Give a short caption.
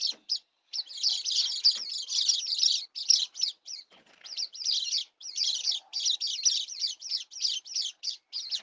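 A flock of white-eyes (pleci) twittering.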